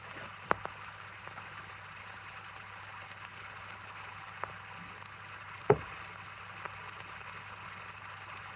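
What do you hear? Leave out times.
Soda being sucked through a straw.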